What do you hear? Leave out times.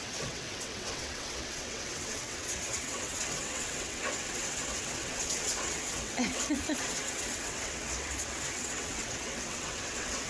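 Rain falling steadily, with scattered single drops hitting.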